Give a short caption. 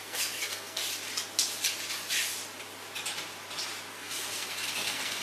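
Irregular rustling and scuffing from people moving about and handling heavy fabric curtains, over a steady low hum.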